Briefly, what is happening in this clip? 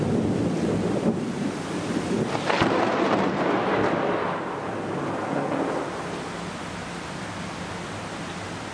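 Heavy rain pouring steadily through a thunderstorm.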